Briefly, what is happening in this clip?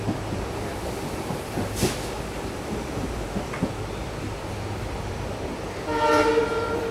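Diesel-hauled passenger train running along the track, heard from a coach.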